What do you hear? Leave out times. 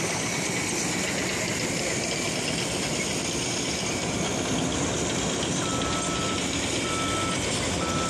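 Caterpillar D5K bulldozer's diesel engine running under load.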